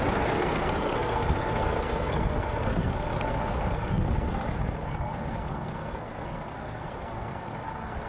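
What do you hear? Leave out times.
Volvo FH 500 tractor unit's 13-litre straight-six diesel engine idling steadily.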